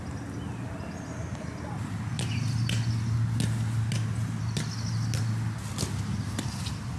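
A soccer ball juggled on bare feet: a string of light taps of foot on ball, irregularly spaced about one to two a second, starting about two seconds in, over a low steady hum.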